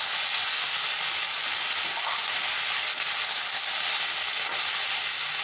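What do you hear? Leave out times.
Onion stalks, potato strips, tomato and green chillies sizzling in oil in a stainless-steel kadai, stirred with a spatula that scrapes and clicks against the pan.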